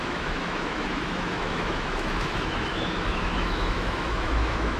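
Steady rush of flowing creek water, with a low wind rumble on the microphone that grows stronger from about three and a half seconds in.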